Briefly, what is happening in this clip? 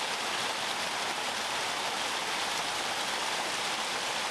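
Steady rushing of running water.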